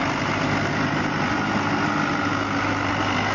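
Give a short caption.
Cummins four-cylinder diesel engine of a Versatile 276 II tractor running steadily.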